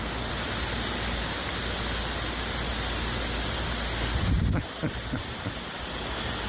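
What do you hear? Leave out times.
Steady hiss of a fine water spray falling.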